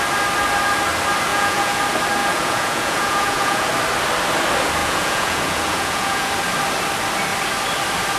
L'Aquila, Fontana Luminosa - 2017-05-29 12-Fontana Luminosa
29 May 2017, 16:34